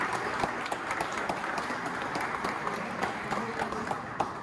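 A crowd applauding: many people clapping together, slowly fading toward the end.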